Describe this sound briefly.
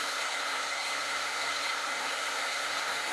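Handheld hair dryer with a comb nozzle running steadily: a continuous rush of air with a faint high whine.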